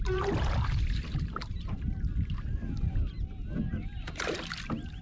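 Birds give a quick run of short, arched calls, starting about two seconds in, over a steady low rumble of wind and water around a small boat.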